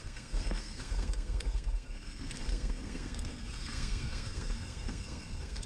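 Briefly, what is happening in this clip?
Cannondale hardtail mountain bike riding along a dirt trail: tyres rolling over the ground with many small clicks and rattles from the bike over bumps, under a steady low rumble on the helmet or bike-mounted camera's microphone.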